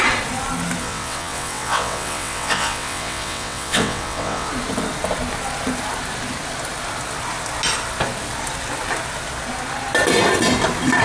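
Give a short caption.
Ground meat sizzling in a frying pan while being stirred, the utensil scraping and knocking against the pan again and again. Later a stainless steel pot lid clatters as it is lifted and set back on the pot.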